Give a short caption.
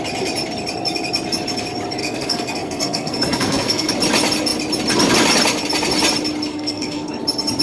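Inside a Scania L94UB single-decker bus on the move.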